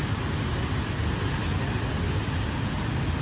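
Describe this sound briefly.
Steady city traffic noise: cars and motorbikes running on the surrounding roads, a continuous low rumble and hiss.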